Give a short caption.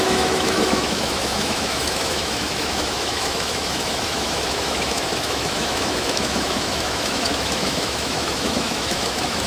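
Small garden-pond waterfall trickling and splashing steadily.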